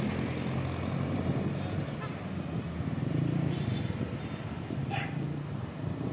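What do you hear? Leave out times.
Road traffic: motor vehicle engines running, their pitch rising and falling as they speed up and slow down, over a steady road noise.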